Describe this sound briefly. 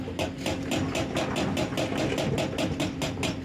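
Hyundai crawler excavator's diesel engine working under load with a steady drone, while its steel bucket scrapes and clatters through broken quarry stone. A fast rhythmic rattle comes and goes in the latter part as the loaded bucket is lifted.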